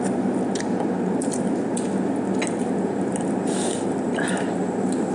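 A person biting and chewing food close to the microphone, small crisp clicks of chewing scattered over a steady background hum.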